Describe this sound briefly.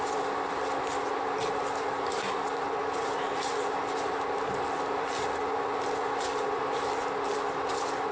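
Wooden spatula stirring pumpkin, egg and basil in a nonstick pan, with a few light knocks of the spatula against the pan over a steady hum.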